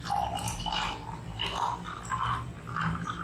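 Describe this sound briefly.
Clear soda poured into glass jars of raw-mango syrup and ice, fizzing and crackling faintly.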